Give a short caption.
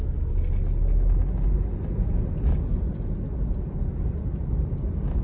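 Inside the cabin of a moving Toyota Innova: steady low engine and road rumble that grows gradually louder, with a few sharp clicks.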